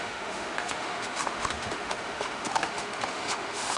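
Hands handling unboxed packaging and accessories: scattered light clicks and taps, with a short rustle near the end, over a faint steady hum.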